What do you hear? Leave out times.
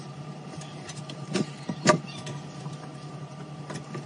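Scattered sharp knocks and metallic clinks, often in pairs, from hands and a tool working on the metal drain fittings under a kitchen sink, over a steady low hum.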